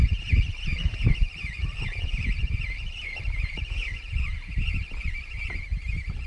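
Spinning reel being cranked as a small hooked fish is played to the boat, with a steady high wavering whine and wind buffeting the microphone in low irregular rumbles.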